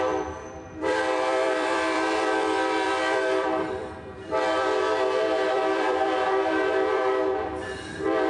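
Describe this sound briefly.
Amtrak GE P42DC diesel locomotive sounding its multi-tone air horn in a string of about eight blasts, mostly long with a few short ones, as a warning for a grade crossing.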